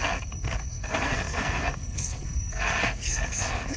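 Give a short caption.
Small electric motor and gearbox of a radio-controlled rock crawler whining, the pitch rising and falling with the throttle as it climbs over rock. Later come irregular clicks and scrapes of tyres and chassis on the stone.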